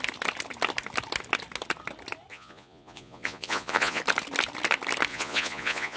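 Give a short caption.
Crowd applauding with many hands clapping fast.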